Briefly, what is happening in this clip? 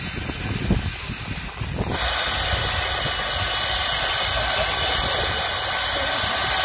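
A corded power saw runs steadily, cutting plywood.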